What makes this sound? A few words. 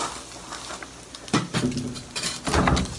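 pots and utensils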